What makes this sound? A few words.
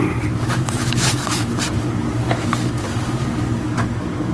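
handling noise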